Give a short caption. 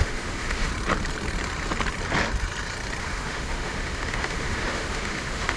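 Electric mountain bike riding down a rough, wet trail: a steady low rumble of rolling and wind noise, with knocks and rattles from the bike over the ground.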